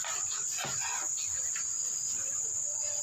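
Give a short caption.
A kitchen knife slicing tomatoes on a wooden cutting board, giving a dozen or so irregular sharp taps as the blade meets the board. Under the taps runs a steady high-pitched insect drone.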